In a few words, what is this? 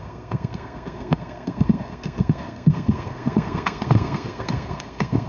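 horse hooves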